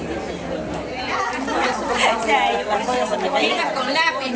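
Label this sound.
crowd chatter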